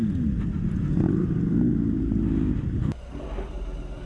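Motorcycle engine running at low speed. Its pitch falls at the start as the throttle closes, then holds steady with small rises and falls. About three seconds in it cuts off abruptly with a click, leaving a quieter rumble behind.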